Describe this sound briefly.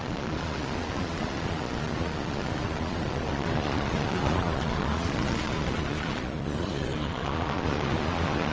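Rough surf breaking and washing over rocks: a steady rushing wash of water, with wind rumbling on the microphone.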